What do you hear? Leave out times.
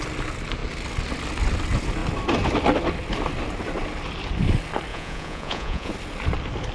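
Wind buffeting the microphone while a loaded bike rolls along a trail, with tyre rumble and scattered clicks and rattles.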